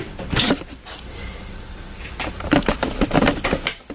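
Light clicks and rattles of small parts and wires being handled on the workbench, one pair of clicks near the start and a quick run of clicks and knocks in the second half.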